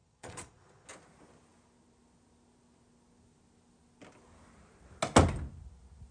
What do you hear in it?
Sound effects > Objects / House appliances
Door Open / Close
Me opening my bedroom door / closing it.
close, door, open, wooden